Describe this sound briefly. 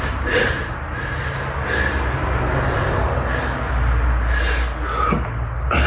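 A man breathing hard through a set of push-ups.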